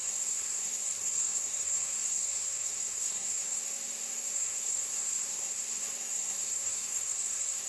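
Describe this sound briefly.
Align T-REX 500 electric RC helicopter in flight, heard from a camera on its nose: a steady high-pitched whine from the motor and drivetrain under the rotor noise.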